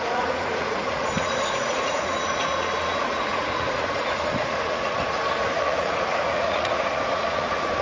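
Nilkamal 1-ton electric forklift travelling: its electric drive motor gives a steady whine that rises slightly in pitch, and a high warning tone sounds twice, briefly about one and a half seconds in and again near the end.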